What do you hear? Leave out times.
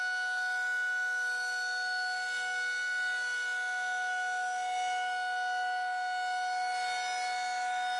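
Federal Signal 2001 rotating electromechanical tornado siren sounding a steady alert tone during its monthly test, holding one pitch without wailing up or down as the horn turns.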